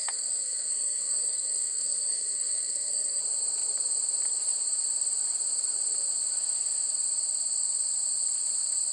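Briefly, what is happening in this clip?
A steady, high-pitched chorus of crickets singing in unbroken trills at two pitches.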